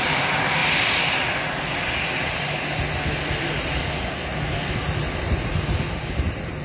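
Airbus A319 jet's twin turbofan engines running at taxi power: a steady hissing jet whine over a low hum, loudest about half a second in and easing slightly as the aircraft turns side-on.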